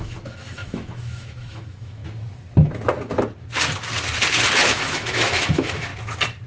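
Packing sheet rustling and sliding as it is handled inside a cardboard box, with a few knocks of flat-pack desk panels against the box. The rustling is loudest for about two seconds after the first knocks.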